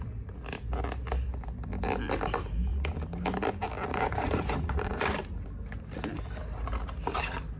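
Packaging of a boxed perfume being torn and opened by hand: irregular tearing, crinkling and scratching, with one sharp click about five seconds in, the loudest sound.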